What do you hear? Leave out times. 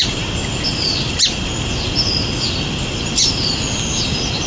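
Small birds calling.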